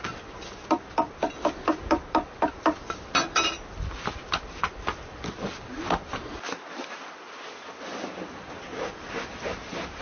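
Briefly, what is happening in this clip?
Hand pats and slaps of flatbread making at a tandoor.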